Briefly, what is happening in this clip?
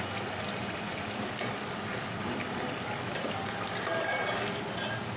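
Spice masala sizzling in hot oil in a metal pot, with a few sharp clicks.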